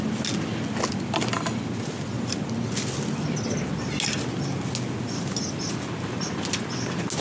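Scattered sharp snaps and crackles of dry twigs and leaves, with one louder snap a little past the middle and a quick cluster of snaps near the end.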